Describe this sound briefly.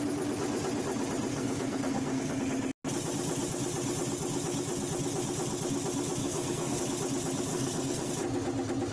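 Hino EM100 six-cylinder diesel engine running steadily, alive again after years of sitting unused.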